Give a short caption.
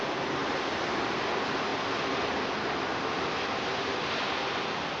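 Steady rushing noise of a Scomi SUTRA four-car monorail train on rubber tyres pulling out of the station, with no horn or distinct tones.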